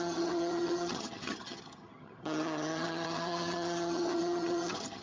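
Radio-controlled model airplane motor running at a steady pitch. It cuts off about a second in, starts again about a second and a half later with its pitch creeping slightly upward, and stops shortly before the end.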